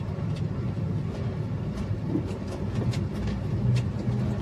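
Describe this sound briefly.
Truck engine running steadily as the truck drives over a rough, muddy dirt track, heard from inside the cab, with scattered clicks and knocks from the cab and the road.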